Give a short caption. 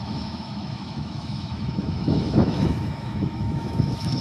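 Don-1500B combine harvester working barley at close range: engine and threshing machinery running in a loud, steady mechanical din.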